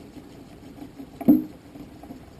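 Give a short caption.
Onboard sound from a camera mounted on the outer skin of a high-altitude amateur rocket.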